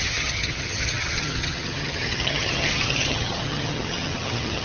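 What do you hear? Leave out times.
Wet-street traffic: tyres of passing cars hissing on the rain-soaked road, swelling and fading as several cars go by, with a steady low rumble of wind on the microphone.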